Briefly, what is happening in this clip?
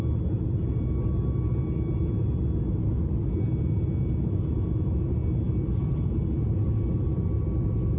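Steady cabin roar inside a Boeing 737 MAX airliner: the CFM LEAP-1B jet engines and rushing airflow make a dense, unchanging low rumble, with a few faint steady whines above it.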